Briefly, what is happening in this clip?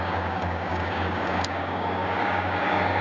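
A pair of EMD SD40-2 diesel switch locomotives running their 16-cylinder two-stroke engines under power as they pull a cut of cars. The sound is a steady, loud engine drone with a higher whine held over it.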